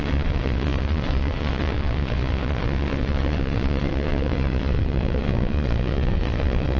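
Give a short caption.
Freight cars of a long mixed freight train rolling past close by: a steady noise of steel wheels on the rails, heaviest in the low end.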